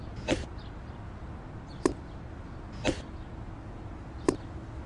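Four short, sharp clicks spaced irregularly a second or so apart, over faint background noise.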